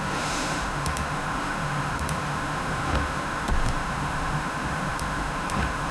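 Sparse single clicks from a computer keyboard and mouse, a few scattered about a second apart, over a low steady hum.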